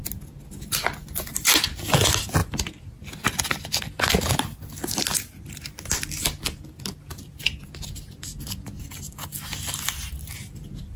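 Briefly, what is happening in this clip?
A Kinder Joy egg being unwrapped by hand, in irregular bursts of tearing and crinkling. The wrapper is torn and crumpled, and the printed foil lid is peeled off the plastic half-shell.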